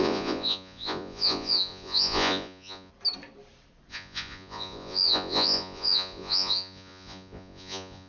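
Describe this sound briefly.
Dry-erase marker writing on a whiteboard.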